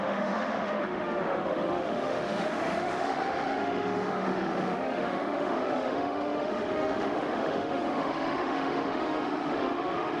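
Engines of several dirt-track stock cars racing around the oval. They make a continuous loud drone whose pitch rises and falls as the cars go through the turns and down the straight.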